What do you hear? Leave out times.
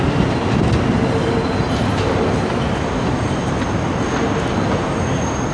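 Rumble of an R160B subway train pulling out along elevated track and moving away, slowly fading into city traffic noise.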